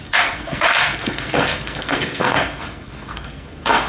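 Flint pieces and stones being handled: a series of sharp clicks and short clattering scrapes, about six in four seconds, the loudest about a second in.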